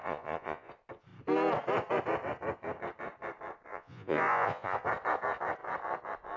Sound effects > Human sounds and actions
Evil Laugh
My laughter with a bit of editing to make it sound more menacing.
evil, laugh, laughing, laughter, villain